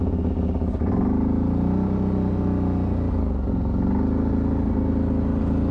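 CFMoto 1000 ATV's V-twin engine running at low speed. The revs rise about a second in, drop back a little after three seconds, then rise again and ease off near the end.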